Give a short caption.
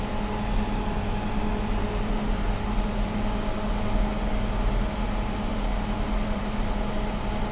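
Steady machine hum like a running fan: a low drone with a few faint higher tones held over an even hiss.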